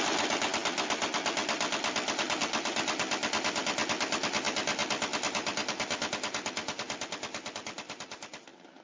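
AK-47 rifle with a drum magazine firing fully automatic in one long continuous burst of about eight seconds, about ten shots a second, gradually getting quieter toward the end before stopping.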